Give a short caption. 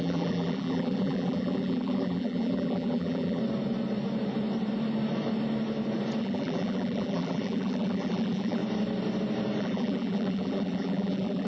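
Condensed aerosol fire-suppression generator discharging into the test enclosure.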